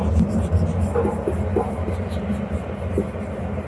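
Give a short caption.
Stylus nib tapping and scratching in short, irregular strokes on the screen of a Huion Kamvas Pro 19 pen display, over a low steady hum.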